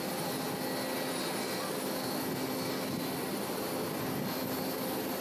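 Steady jet engine noise of an aircraft at the airport, an even rushing sound with a faint high whine, with voices murmuring underneath.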